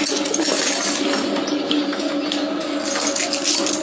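Small clicks and clinks of toys being fumbled with in the hands, over a faint steady hum.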